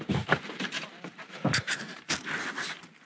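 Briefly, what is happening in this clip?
Wind buffeting the microphone.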